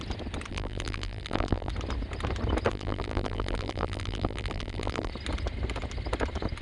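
Horse's hooves clopping rapidly on an asphalt road as it trots at racing speed pulling a two-wheeled cart, with a steady low rumble underneath.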